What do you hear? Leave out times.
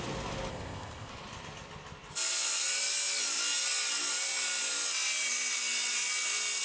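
Table saw and Makita circular saw ripping laminated veneer lumber (LVL). It runs as a series of separate cuts, the sound changing abruptly from one to the next.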